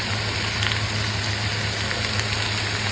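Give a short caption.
Creamy white sauce pasta in a pan sizzling faintly on the stove: a steady, soft crackling hiss, with a low hum beneath it.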